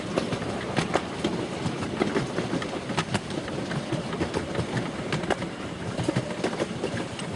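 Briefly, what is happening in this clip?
Miniature railway train running along the track, its small open carriages rumbling steadily with frequent sharp clicks from the wheels over the rail joints.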